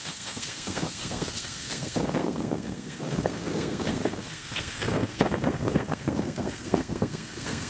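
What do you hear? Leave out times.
Steam-hauled train running, heard from a carriage window: steady hiss and rush of steam, with wind on the microphone.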